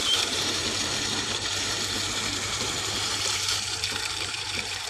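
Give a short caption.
Water gushing steadily from a tubewell pump's discharge pipe and splashing into a shallow channel, with a steady low hum underneath.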